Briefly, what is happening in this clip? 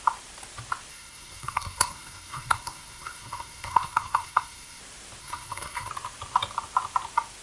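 Computer keyboard typing.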